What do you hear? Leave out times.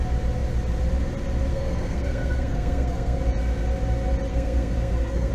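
A trawler yacht's twin inboard engines running steadily at slow cruising speed: a low rumble, with a thin higher tone above it that drifts slightly in pitch.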